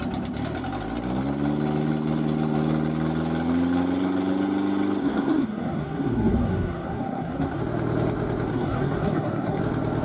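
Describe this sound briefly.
Dump truck engine revving up and held at high revs as the truck pulls through mud.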